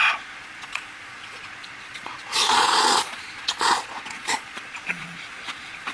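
Instant tempura soba noodles slurped from a cup: a loud slurp at the start and another about two and a half seconds in, followed by a shorter one, with small clicks between.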